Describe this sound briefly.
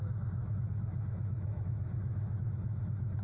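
Pickup recovery truck's engine idling steadily, a dense low rumble.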